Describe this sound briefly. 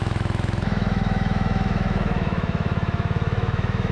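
Simplicity 2010 garden tractor's engine running steadily as it pulls a cultivator through the soil between rows of corn.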